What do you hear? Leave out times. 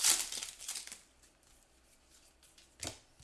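Foil trading-card pack wrapper crinkling as it is handled, in a couple of bursts of rustling.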